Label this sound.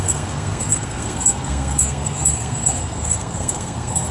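pigeon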